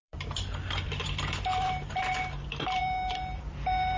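Ford E450 dashboard warning chime beeping repeatedly, about once a second, starting a little over one and a half seconds in. Clicks and knocks sound over a steady low hum in the first part.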